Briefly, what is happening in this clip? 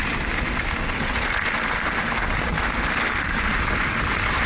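Mountain bike riding down a rough trail: a steady rumble of tyres on the ground and rattle of the bike, with wind noise on the action camera's microphone.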